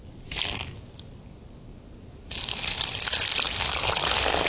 Sound effects > Objects / House appliances
Watering Can Pouring 1
Water pouring from a plastic watering can. Recorded with Rode NTG5.
foley, liquid, pour, pouring, water